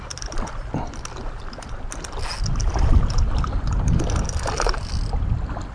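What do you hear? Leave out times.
Wind gusting against the microphone in bursts of low rumble.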